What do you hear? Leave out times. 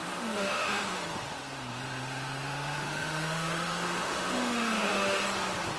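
Venturi Atlantique 300's 3-litre single-turbo PRV V6 accelerating hard through the gears.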